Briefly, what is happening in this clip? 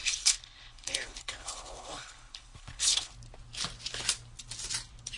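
Clear plastic packaging crinkling and rustling as metal craft dies on a card backing are slid out of their sleeve.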